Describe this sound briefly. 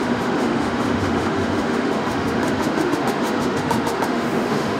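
Steady room noise: a low hum with a background hiss, and faint rapid ticking at times.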